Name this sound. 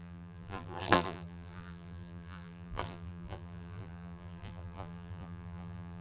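transmission parts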